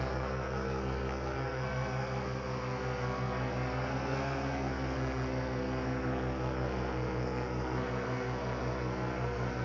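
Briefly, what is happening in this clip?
Paramotor engine and propeller running steadily in flight, a loud, even drone whose pitch wavers slightly a few times.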